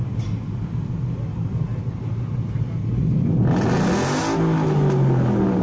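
Ford Mustang GT's V8 engine running with its exhaust note, revved hard about halfway through with a sudden burst of exhaust noise, then the pitch falling away as the revs drop back.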